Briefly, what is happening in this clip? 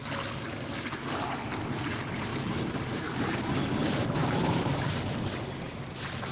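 Sloshing and splashing of someone wading through street floodwater, a steady wash of water noise broken by short splashes.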